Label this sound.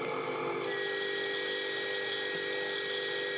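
metal lathe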